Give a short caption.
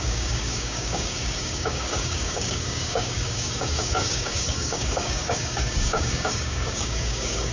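A utensil clicking and scraping against a mixing bowl at irregular intervals while scone ingredients are stirred.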